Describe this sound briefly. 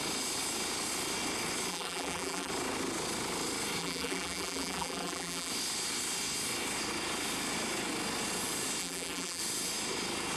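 Eurocopter EC135 helicopter running on the ground with its main rotor turning, ahead of take-off: a steady, loud turbine whine with high tones over rotor noise, unchanging throughout.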